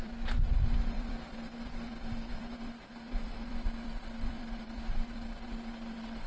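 A steady motor hum over a fluctuating low rumble, with a single click about half a second in and a quick run of sharp clicks near the end.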